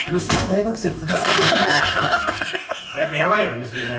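Small hard toys, minicars among them, clattering and clinking against each other as hands rummage through a box. A dense burst of clatter comes about one and a half seconds in, under laughter and talk.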